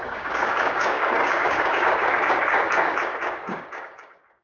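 Audience applauding, building up within the first second, then dying away about four and a half seconds in.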